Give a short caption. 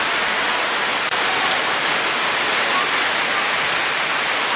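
Rain falling steadily and evenly, no single drop or break standing out.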